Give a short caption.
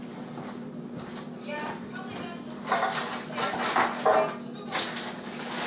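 Light clinks and knocks of kitchen utensils against dishes, with patches of rustling, as ingredients are handled.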